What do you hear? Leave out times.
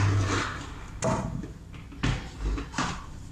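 Electric citrus juicer's motor humming steadily.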